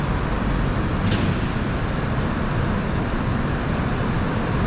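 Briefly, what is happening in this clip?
Toyota Land Cruiser driving slowly off a ferry's car deck and down the steel ramp: steady engine and road rumble.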